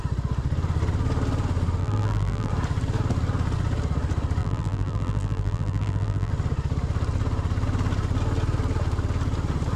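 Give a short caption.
Royal Enfield Classic 350's single-cylinder engine running steadily as the motorcycle is ridden.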